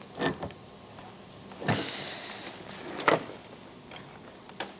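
Handling knocks and scraping clunks, about five in all and loudest about two and three seconds in. They come from a snowmobile's handlebars being rotated by hand on a loosened riser clamp.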